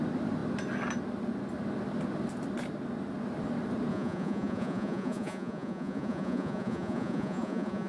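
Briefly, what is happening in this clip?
Steady machine hum in a small room, with scattered light clicks and snips from scissors trimming plant stems on a worktable.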